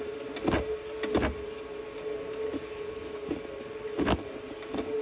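Stationary exercise bike being pedalled: a steady mid-pitched whine from the flywheel, with short knocks coming at an uneven pace of roughly one every half-second to second.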